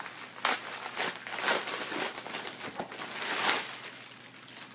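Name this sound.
packaging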